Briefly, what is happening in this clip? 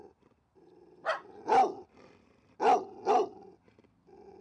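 Dogs barking. A quick run of about eight short barks comes first.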